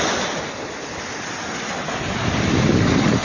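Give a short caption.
Small waves breaking and washing up a sandy shore close to the microphone.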